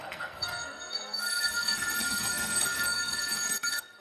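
Telephone ringing: a steady high ring that starts about half a second in, grows louder a moment later, and cuts off suddenly just before the end as the handset is picked up to answer the call.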